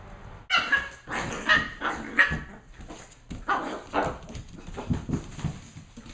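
Lhasa Apso puppies play-fighting, giving a quick run of high-pitched yips and barks that starts about half a second in, with lower, rougher sounds in between.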